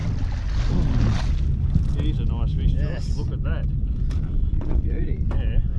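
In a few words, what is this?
fish splashing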